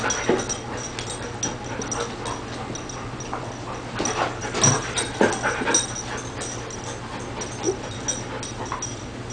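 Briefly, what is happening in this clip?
A golden retriever making short, irregular play noises as it lunges and bounces at a cat.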